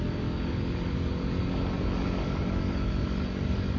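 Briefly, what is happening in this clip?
Motorcycle engine running under way as the rider accelerates.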